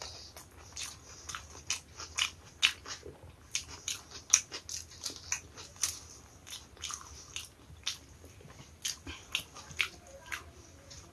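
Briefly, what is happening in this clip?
Close-miked chewing of a hand-fed mouthful of rice and dal.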